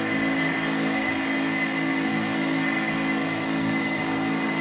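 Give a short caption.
Inside the cabin of a Boeing 767-300ER climbing out after take-off: its General Electric CF6-80C2 turbofan engines run at climb power with a steady drone and a high fan whine.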